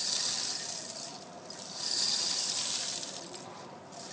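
Homemade rain stick, a paper tube studded with toothpicks, turned over again and again. Its filling trickles down past the toothpicks in a rain-like hiss that comes in three swells, each dying away before the tube is flipped again.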